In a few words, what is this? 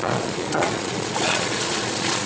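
frying pan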